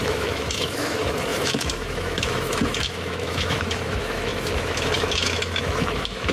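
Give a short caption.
Wooden spatula stirring dry rotini pasta through sautéed chicken and vegetables in a stainless-steel Instant Pot inner pot. The spatula scrapes the metal and the hard pasta clatters and clinks without a break.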